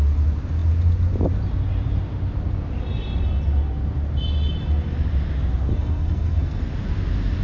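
Steady low rumble of city road traffic, with two short high chirps about three and four and a half seconds in.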